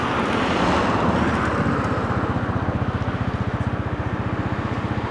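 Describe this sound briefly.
Cessna Grand Caravan single-engine turboprop on approach and landing.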